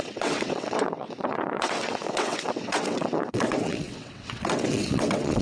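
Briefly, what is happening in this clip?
Several M4 carbines firing on a firing line.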